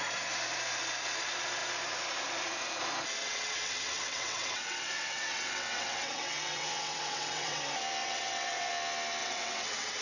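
Festool plunge track saw running and cutting through a wooden countertop along its guide rail. The motor's tone shifts in steps several times as the load changes during the cut.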